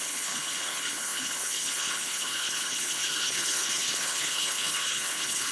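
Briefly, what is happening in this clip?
Micro indoor RC helicopters flying: the steady, high-pitched whine of their small electric motors and rotors, wavering slightly in pitch.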